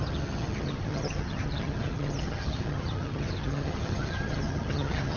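Small birds chirping again and again in short, high calls, over a steady low rumble of outdoor noise.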